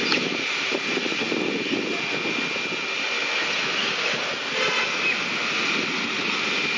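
WAP-7 electric locomotive and its passenger train approaching on the track: a steady rumble with a thin, steady high whine.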